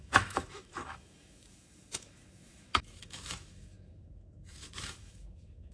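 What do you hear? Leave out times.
Crofton chef's knife chopping carrot and onion on a plastic cutting board: sharp knocks of the blade through the vegetable onto the board, sometimes in quick rapid runs, sometimes as slower single cuts.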